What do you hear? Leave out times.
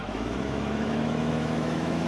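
Caterpillar D6R XL bulldozer's diesel engine working under load while pushing rocky soil.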